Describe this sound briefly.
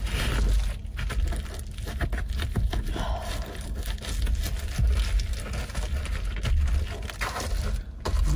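Reflectix foil-faced bubble insulation crinkling and crackling as it is pressed and molded by hand into a car door's window frame, in irregular rustles throughout.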